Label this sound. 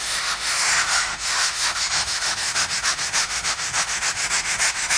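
sanding sponge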